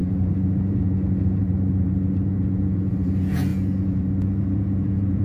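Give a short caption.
Car engine and road rumble heard from inside the cabin while driving on the highway, a steady low drone.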